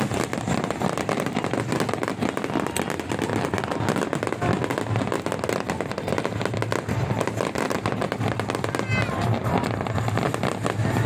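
Aerial fireworks display with many shells bursting in rapid succession: a dense, continuous crackle of small bangs.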